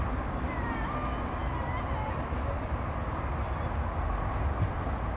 Kazimierz, Kraków, Polska - Summer in the city
Summer afternoon at Wisła river bank. You can hear the city sounds in the distance.
Krakow, Poland